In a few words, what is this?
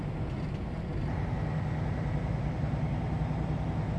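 truck engine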